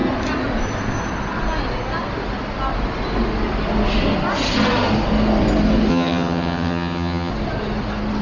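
City street traffic with a steady low rumble, a bus engine humming through the middle, and a short burst of hiss about four seconds in.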